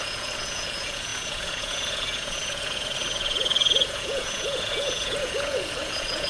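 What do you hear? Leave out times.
Night-time animal calls.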